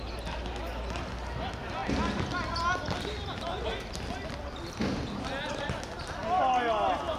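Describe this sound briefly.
Five-a-side football on a hard court: a ball being kicked and bouncing, heard as repeated sharp knocks. Players' shouted calls run among the knocks.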